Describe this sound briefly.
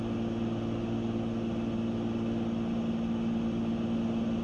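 Cessna 310Q's twin piston engines and propellers droning steadily in cruise, heard inside the cabin.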